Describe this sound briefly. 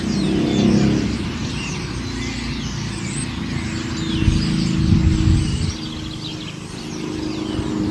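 A large flock of birds chattering and chirping all together in a tree.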